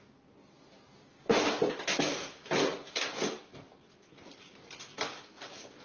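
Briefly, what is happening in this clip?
Knocks and clatter of objects being handled at a TV stand.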